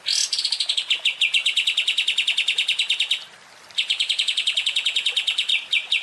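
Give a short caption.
Harsh songbird tutor recording: long, rapid trills of repeated notes, each bout opening with a rising sweep.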